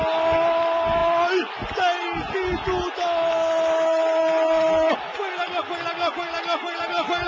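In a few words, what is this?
commentator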